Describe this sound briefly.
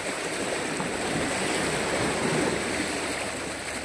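Sea waves washing onto the shore.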